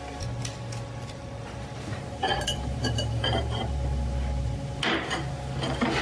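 Metal clinks and clicks from hand tools working a bare aluminum steering wheel rim on a steel bench, with one sharp metallic snap about four and a half seconds in, over a steady low hum.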